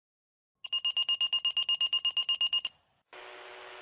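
Motorola Minitor fire pager sounding its alert: a loud, rapid high-pitched beeping, about ten beeps a second for two seconds. After a short pause, a steady radio hiss comes on as the channel opens for the dispatch message.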